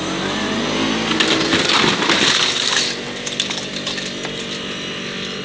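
A vehicle's engine revving up, with a burst of crashing and breaking from about a second in that lasts about a second and a half as the vehicle smashes into a table, then the engine running on steadily.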